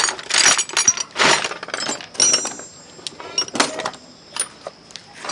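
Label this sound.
metal tools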